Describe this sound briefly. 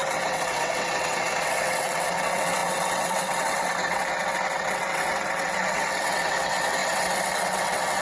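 Cragstan Mr. Fox the Magician, a battery-operated 1960s tin toy, starting up: a few light clicks.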